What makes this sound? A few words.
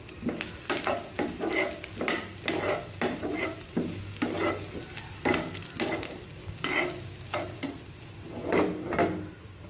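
stirring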